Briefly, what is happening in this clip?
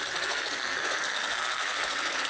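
Fixed-spool fishing reel being cranked steadily, its gears and rotor whirring with fast fine clicking as line is wound back onto the spool.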